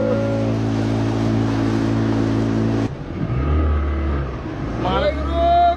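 An engine running steadily with a voice over it at first. About two and a half seconds in, the sound cuts off abruptly to a deeper engine hum, with voices coming in near the end.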